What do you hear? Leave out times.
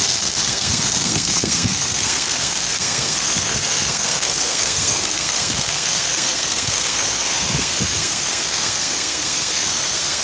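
Heavy rain pouring down in a steady hiss.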